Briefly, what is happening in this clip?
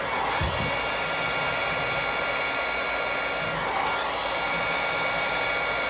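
Hairdryer with a nozzle attachment running on its low setting.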